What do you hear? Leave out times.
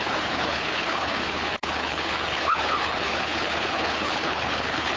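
Firework fountains spraying sparks.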